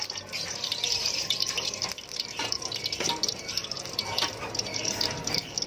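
Hot cooking oil sizzling and crackling in a wok, with a steady hiss and many small pops.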